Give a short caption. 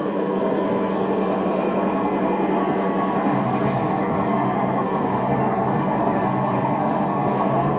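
Sound-fitted O gauge model Class 55 Deltic diesel locomotive running slowly, its speaker playing a steady diesel engine sound.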